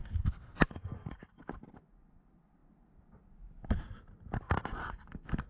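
Close handling noise: irregular scraping, rustling and knocking right at the microphone, in two bursts of about two seconds each.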